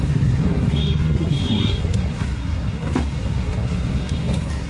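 Steady low rumble of street traffic, with a few short high chirps about one to two seconds in and a single sharp knock about three seconds in.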